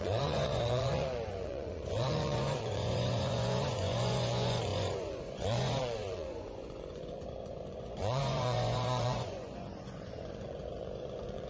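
Two-stroke chainsaw cutting up a fallen tree, revved up four times for one to three seconds each and dropping back toward idle between.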